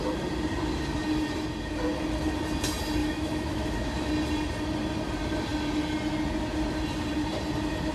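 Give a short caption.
Freight train of coal hopper cars rolling past close by: a steady loud rumble and clatter of wheels on the rails, with a steady droning tone underneath.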